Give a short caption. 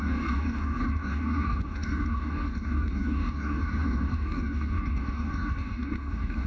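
Wind rushing over a bike-mounted action camera's microphone during a fast road-bike descent: a loud, steady low rumble with no break, with a faint steady higher hum over it.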